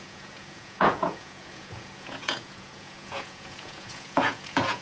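Metal spoon scraping and knocking in a non-stick frying pan as onion, garlic and spinach are stirred, over a faint sizzle of frying. A single sharp knock about a second in is the loudest sound.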